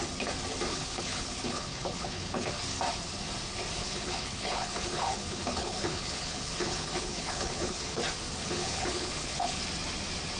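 Wooden spatula stirring and scraping a thick spice paste as it fries in oil in a non-stick pan: a steady sizzle with scattered soft knocks and scrapes of the spatula. The masala is being fried down (bhuna) before the chicken goes in.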